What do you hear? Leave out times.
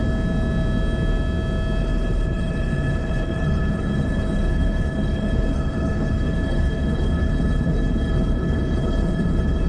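Helicopter in steady flight: a constant rumble of rotor and engine with a steady high whine over it.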